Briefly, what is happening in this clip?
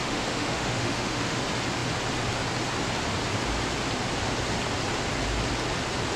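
Heavy rain falling steadily in a storm, an even hiss that does not change.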